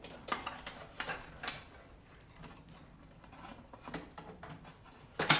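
Clecos being worked out with Cleco pliers inside an aluminium aircraft tailcone: scattered metallic clicks and clatter, with a louder burst of rattling near the end.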